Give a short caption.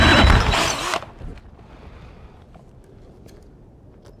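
DeWalt cordless drill running steadily under load as it bores through a metal roll-cage tube, with a high whine that sinks slightly in pitch.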